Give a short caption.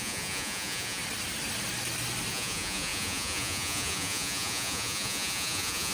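O scale model trains running on the layout: a steady rumble of wheels on track with the hum of their motors.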